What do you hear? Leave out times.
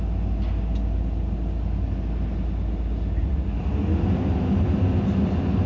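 Caterpillar 320D2 hydraulic excavator's diesel engine and hydraulics working under load, heard from inside the cab. The pitch of the hum shifts as the boom swings and the bucket dumps soil and digs.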